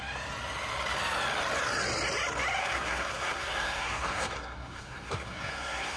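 Brushless motor of a UDIRC 1607 Pro 1/16-scale RC drift car whining, with its tyres hissing on asphalt, while it runs on the low speed setting. The whine rises and falls in pitch with the throttle. It fades about two-thirds in and grows louder again near the end.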